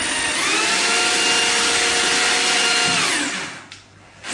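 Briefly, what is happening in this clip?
Handheld electric drill spinning the drum of a drum-type drain snake to clear a blocked kitchen sink drain.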